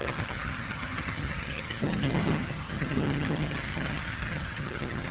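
HO-scale model trains running close by on Kato Unitrack: a steady rolling rattle of metal wheels on the rails, full of small clicks.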